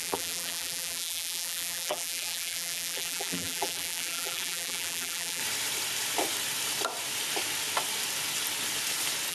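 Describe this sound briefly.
Pork rib pieces hit hot oil in a metal pan and start a loud sizzle all at once. They keep frying steadily, with scattered clicks and scrapes of a metal spatula stirring them against the pan.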